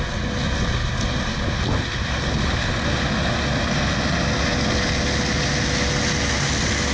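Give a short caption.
Holmer T4-30 self-propelled sugar beet harvester running as it lifts beets, growing louder as it approaches, with wind buffeting the microphone.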